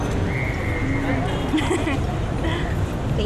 Merida - Mexique
À l'entrée du "Passage de la Révolution", quelques minutes avec Cecia Dominguez
27 October 2021, 11:30